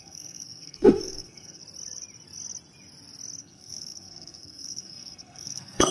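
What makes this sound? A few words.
engine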